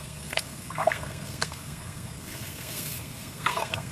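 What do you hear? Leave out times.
Small irregular splashes and trickles of shallow muddy water as hands work around bamboo eel traps in a ditch.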